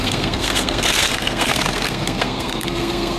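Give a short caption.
Plastic zip-top freezer bag crinkling as bread slices are slid into it and the bag is handled and pressed shut, in irregular crackly rustles.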